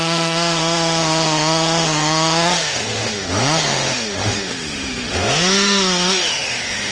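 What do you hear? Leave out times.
Chainsaw cutting a felling notch into a tree trunk, revving up and easing off again and again.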